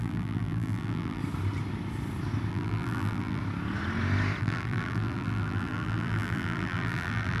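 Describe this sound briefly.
Steady outdoor rumble of motor traffic, with a vehicle passing.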